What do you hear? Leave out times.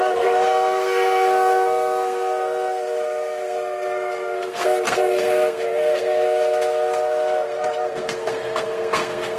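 Everett Railroad No. 11, a 2-6-0 steam locomotive, working past with a steady beat of exhaust chuffs.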